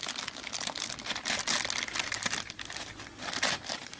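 Plastic shrink-wrap on a hardback book crinkling as hands work at it to open it: a quick run of small crackles, with one louder crackle near the end.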